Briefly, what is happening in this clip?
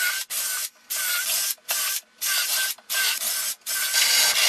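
Cordless drill boring, countersinking and driving screws into birch plywood: a thin, hissy cutting sound in many short runs, broken by brief gaps.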